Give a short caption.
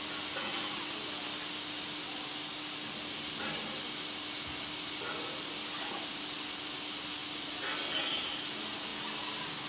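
Steady hiss and low hum from a robotic CNC press brake bending cell at work.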